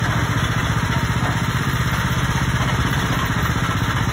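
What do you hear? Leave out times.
Small gasoline engine of a tow-behind concrete mixer running steadily at idle, mixing concrete, with a faint clatter.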